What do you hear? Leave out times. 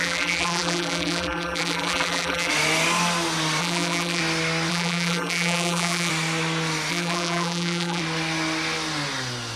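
Pellenc Rasion 2 battery mower's electric blade motors running at speed, a steady whirring hum with a hiss of cutting grass. The pitch dips briefly a few times as the dual blades take load in long, thick grass.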